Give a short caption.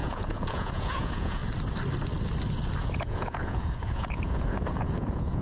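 Mountain bike descending a dirt trail at speed: heavy wind buffeting on the bike- or helmet-mounted microphone over the rush of tyres on dirt.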